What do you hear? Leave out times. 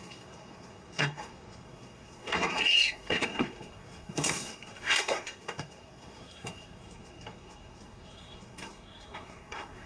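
Metal clanks and clatter from a crucible of molten brass being lifted out of a small electric furnace with steel tongs and the furnace door being shut, followed later by a steel rod clinking against the crucible.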